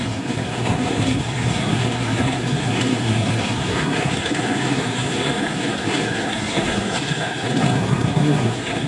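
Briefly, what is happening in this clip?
Mainca CM-41 bowl cutter running, its rotating bowl and knives chopping raw meat: a steady, dense mechanical noise that starts abruptly.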